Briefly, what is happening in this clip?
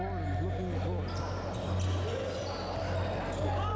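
Basketball dribbling and bouncing on a hardwood gym floor during live play, with players' shouts and spectators' voices ringing in a large hall.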